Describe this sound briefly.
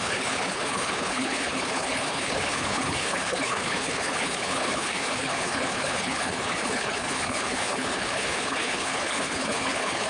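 Shallow creek water rippling over flat stone ledges: a steady, unbroken rush of flowing water.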